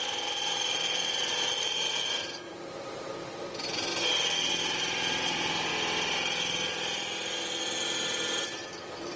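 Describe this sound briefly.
A milling machine's spindle runs.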